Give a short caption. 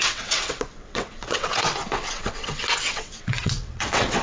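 Trading card boxes and packs being torn open by hand.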